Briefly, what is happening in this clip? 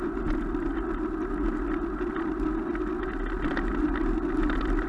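Wind buffeting the microphone and tyre rumble from a mountain bike ridden on an asphalt road, with a couple of sharp knocks.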